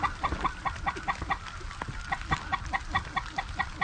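Specklebelly (white-fronted goose) calling: a rapid, even run of short, high clucking notes, about five a second, kept up throughout.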